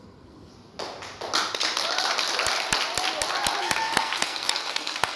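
A group of voices breaks out about half a second in, and soon after a steady beat of hand claps sets in, about four claps a second.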